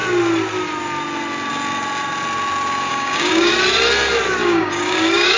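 Electric RC model plane's motor and propeller running up on the bench: a pitched whir that starts suddenly, settles steady, then rises and falls twice as the throttle is opened and closed, before winding down near the end. A steady high whine sits above it the whole time.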